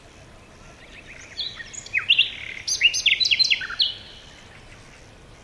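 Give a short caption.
Birds singing.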